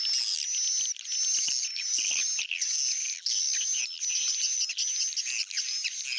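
Recorded swiftlet calls used as a bird-house lure: a dense, unbroken stream of high chirps and twitters, with a bright whistled note repeating every half second or so. It is a calling track mixed with a roosting track, the playback swiftlet farmers use to draw birds into a nesting house.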